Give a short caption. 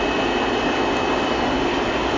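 Coal forge running with its air blower on: a steady rush of air and fire with a faint high whine that comes and goes, while a blade heats in the coals.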